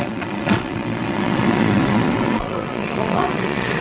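Air fryer basket clicking into place, a second sharp click under a second later, then the air fryer's fan running steadily.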